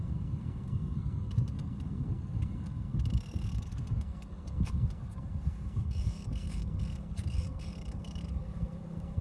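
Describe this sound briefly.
A boat's outboard motor runs steadily at trolling speed, a continuous low drone with a faint steady hum above it. Over it, short spells of higher-pitched hiss and a run of clicks come and go.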